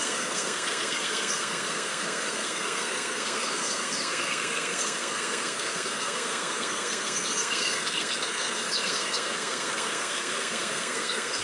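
Steady outdoor dawn ambience: a dense hum of insects, with scattered short bird chirps and quick trills above it.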